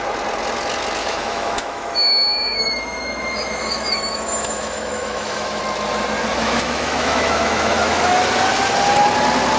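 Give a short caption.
KiwiRail DC class diesel-electric locomotive pulling a suburban passenger train away from the platform: the engine powers up from idle with a rising whine.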